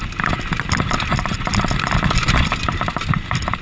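Mountain bike clattering down a bumpy dirt singletrack: a dense run of irregular knocks and rattles from the bike as its tyres hit the rough trail, over a low tyre rumble.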